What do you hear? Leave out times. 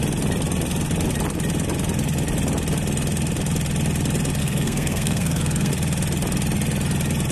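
A wooden tourist motorboat's engine running steadily under way, with the hiss of the water.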